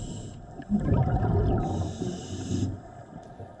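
Underwater sound of scuba divers breathing through their regulators: a hissing breath at the start and another about two seconds in, with a rumble of bubbling exhaust in between.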